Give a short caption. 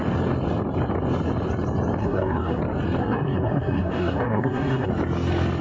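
Motorcycle engine running steadily on the move, with wind buffeting the microphone.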